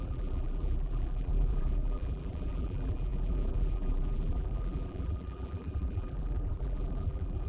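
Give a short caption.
Rail cart rolling along the steel rails of a ship's pipe duct: a loud, steady rumble from its wheels, swelling and easing a little as it goes, with a faint steady whine above it.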